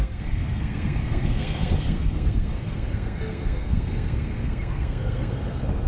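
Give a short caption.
Steady outdoor street noise: a low, fluctuating rumble of road traffic.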